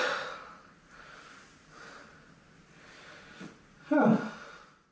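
A man breathing hard and blowing with effort, in several heavy breaths about a second apart, while straining to free a wheel stuck on its hub. About four seconds in comes a louder grunt that falls in pitch.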